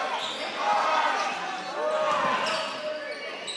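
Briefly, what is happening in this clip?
Basketball game in a gym: a ball bouncing on a hardwood court, with players' and spectators' voices echoing in the hall.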